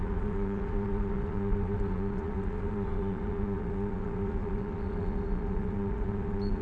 Am Sandhaus, Berlin-Buch, Deutschland - transformer station hum
former Stasi / GDR government hospital area, transformer station hum (still in operation)
(Sony PCM D50, DPA4060)
Berlin, Germany, 30 March, 14:15